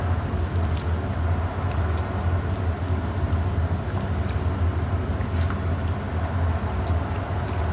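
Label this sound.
room tone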